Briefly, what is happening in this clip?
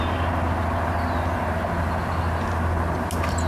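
Steady hum of many agitated honeybees buzzing around an open hive. A few sharp clicks break through.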